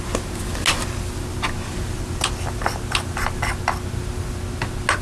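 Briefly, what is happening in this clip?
Sparse sharp clicks and light taps from makeup containers and a metal spatula being handled over glass dishes.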